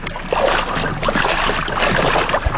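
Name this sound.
fish splashing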